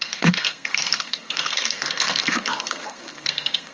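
Irregular sharp clicks and rattles, with one loud knock about half a second in.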